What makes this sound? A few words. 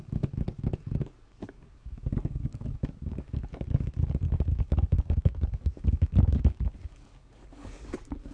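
plastic case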